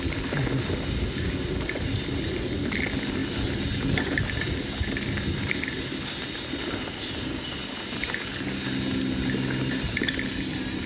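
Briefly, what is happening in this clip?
Mountain bike descending dirt singletrack: tyres rolling and crunching over dirt and rocks, with many short rattles and clicks from the bike over bumps.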